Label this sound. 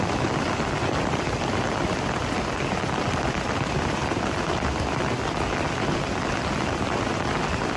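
rain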